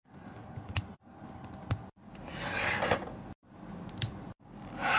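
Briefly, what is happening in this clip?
Plastic LEGO bricks being handled and pressed together by hand.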